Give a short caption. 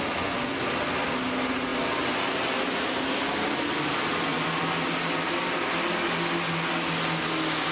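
Mack cab-over pulling truck's engine running loud and steady at full throttle, hauling the weight-transfer sled down the track.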